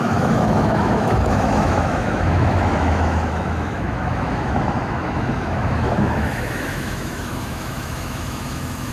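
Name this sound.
car traffic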